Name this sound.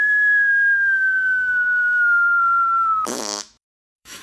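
whistle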